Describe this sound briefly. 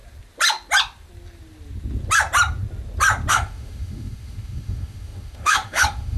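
A dog barking in short single and double barks, about a dozen in all, over a low rumble of wind on the microphone.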